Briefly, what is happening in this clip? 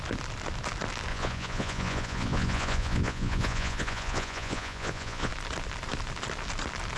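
Steady rain, with many single drops ticking on an umbrella held overhead over a hiss of rain on wet pavement.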